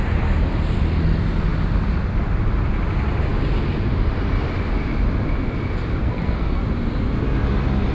Minzu E. Rd., Taipei City - walking on the Road
walking on the Road, Walking across the different streets, Environmental sounds, Traffic Sound, Motorcycle Sound, Pedestrian, Clammy cloudy, Binaural recordings, Zoom H4n+ Soundman OKM II